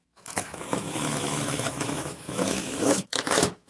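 Utility knife blade drawn along the seam of a cardboard box, a long scraping cut through the tape and cardboard, followed by a couple of short sharp noises near the end.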